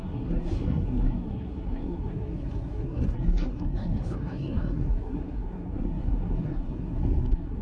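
Car interior noise while driving: a steady low rumble of engine and tyres on the road, heard from inside the cabin.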